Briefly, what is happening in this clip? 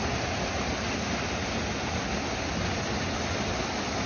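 Small waterfall on a mountain stream pouring over rock: a steady, even rush of falling water.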